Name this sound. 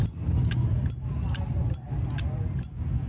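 lighter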